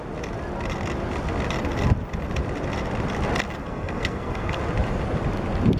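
A bicycle rolling through city traffic: steady road and traffic rumble, with scattered clicks and rattles and a sharp knock about two seconds in.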